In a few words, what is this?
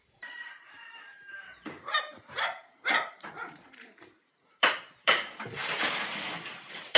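rooster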